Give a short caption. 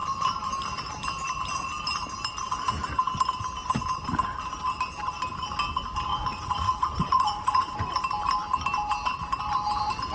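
Many sheep bells clanking and ringing without a break as a flock of sheep walks past.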